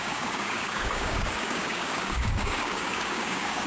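A small rocky stream running, a steady rush of water over stones, with two low thumps about a second and two and a half seconds in.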